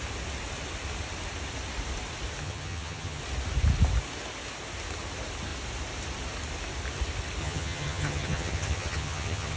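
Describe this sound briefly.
Steady rain falling, with several brief low rumbles rising out of it at intervals.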